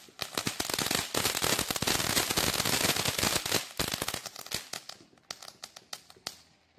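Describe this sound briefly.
Aerial fireworks crackling in long runs of rapid, dense pops, with stretches of steady hiss between the bursts.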